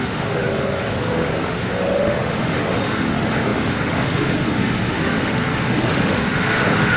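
A steady, low droning rumble, engine-like, without a break or change.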